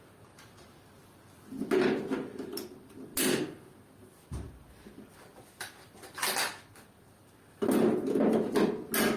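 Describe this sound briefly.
Plastic modular circuit breakers and relays being set onto a metal DIN rail and pushed together.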